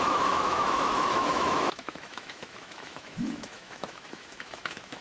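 Heavy rain pouring down, a loud even hiss. About one and a half seconds in it changes to a much quieter sound heard from inside the yacht's cabin: rain running on the windscreen, with separate drops tapping.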